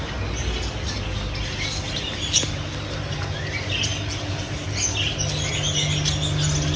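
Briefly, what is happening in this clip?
Many caged birds chirping and tweeting together in a dense, continuous chatter of short calls, over a steady low hum.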